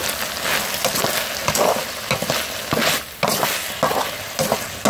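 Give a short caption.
Corn kernels with minced pork and carrot sizzling in a metal wok while a wooden spatula scrapes and tosses them.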